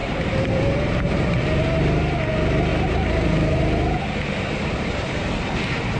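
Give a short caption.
Honda GX270 single-cylinder four-stroke engine of a Sodi SR4 kart, heard onboard, revving up on the straights and falling off into corners, over and over, over a steady hiss.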